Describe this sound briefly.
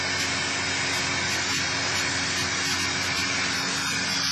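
Cessna 172's piston engine and propeller drone steadily in flight, heard inside the cabin along with airflow noise.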